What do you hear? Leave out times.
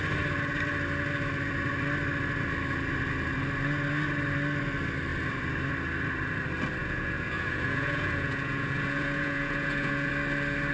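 Snowmobile engine running while the sled rides along a trail.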